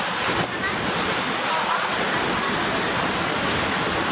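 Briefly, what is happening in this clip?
Steady rushing noise of wind buffeting the microphone over choppy harbour water, mixed with the wash and spray of a waterjet fireboat running at speed.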